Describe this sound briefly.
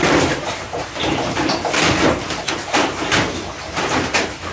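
A metal spoon clinking and scraping against a ceramic plate in scattered short knocks while someone eats.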